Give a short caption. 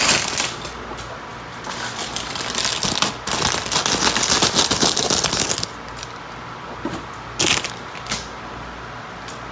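Loose Lego pieces being shaken out of a plastic bag and clattering onto a tabletop, in several bursts of rattling.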